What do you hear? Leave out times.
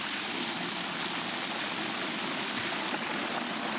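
Oil sizzling steadily as food deep-fries in a large cauldron.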